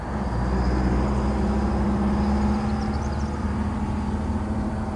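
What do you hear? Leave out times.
Vintage diesel bus driving with its engine running steadily, first from inside the cabin with road noise.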